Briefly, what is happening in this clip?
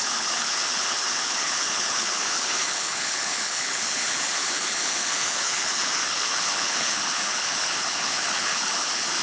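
Tower grain dryer's fan running with a loud, steady, hissing noise while drying corn.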